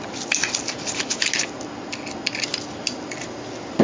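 Small Phillips screwdriver clicking and scraping as it works tiny screws out of a plastic security-camera housing, a scatter of short dry clicks, with a louder knock near the end.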